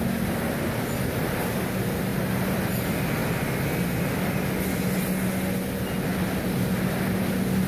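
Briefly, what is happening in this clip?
Ward three-color rotary die cutter and its stacker line running in production: a loud, steady industrial machine din with a constant low hum.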